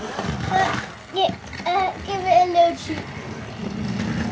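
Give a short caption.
A child's high voice calling out several short, sliding sounds without clear words, over the steady low whir of battery-powered toy train engines running on plastic track. The whir shows most plainly before and after the calls.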